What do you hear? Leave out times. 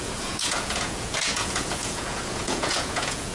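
Power cable being wound by hand onto the cable hooks of a Dyson DC07 upright vacuum: a string of irregular light clicks and taps as the flex knocks against the machine's plastic body and hooks.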